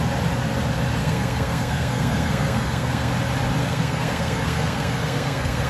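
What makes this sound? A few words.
combine harvester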